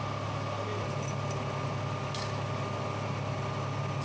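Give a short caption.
Steady low drone of idling fire truck diesel engines, with a faint steady whine over it.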